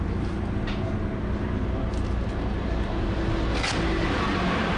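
Steady low rumble of street traffic, with a small click about half a second in and a sharp click about three and a half seconds in.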